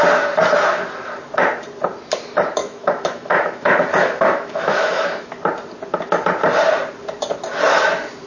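Metal fork pressing cookie dough into a metal cupcake tin, with repeated clicks and scrapes of the tines against the pan.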